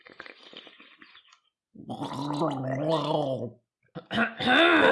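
A person takes a faint sip, then gargles a mouthful of drink twice with voice, the second gargle louder.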